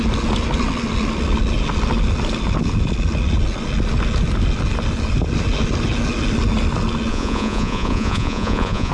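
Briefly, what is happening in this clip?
Mountain bike riding downhill: wind buffets the camera microphone over the rumble and rattle of knobby tyres and the bike on a dirt trail.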